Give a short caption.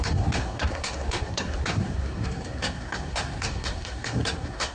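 A wooden package of honey bees being tapped to knock the cluster down and out into the hive.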